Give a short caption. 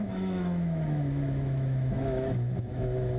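Toyota MR2 Spyder's 1.8-litre four-cylinder engine, heard from inside the cabin, driven hard on a race track.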